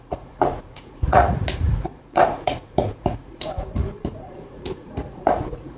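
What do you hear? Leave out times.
Long wooden pestle pounding almonds and other nuts in a stone mortar.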